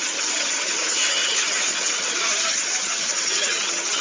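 Street noise at a minibus station, played back from a phone video: minibus engines running under the indistinct voices of people, over a steady hiss.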